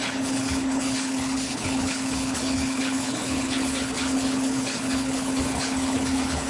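Laser engraver running while it engraves wooden bottle-opener handles: a steady mechanical hum with a constant low drone and hiss.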